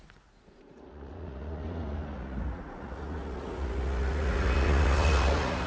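A motor vehicle approaching and driving past, its engine and tyres growing louder over several seconds and loudest about five seconds in.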